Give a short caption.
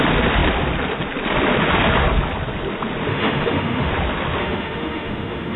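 A dog splashing through shallow lake water and swimming, its legs churning the surface.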